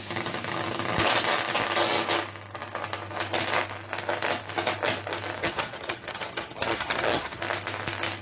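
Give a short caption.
High-voltage electric arc burning between two electrodes, crackling and sputtering in dense irregular snaps over a steady low hum.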